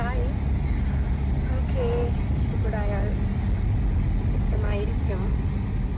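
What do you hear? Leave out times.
Steady low road and engine rumble inside a moving car's cabin.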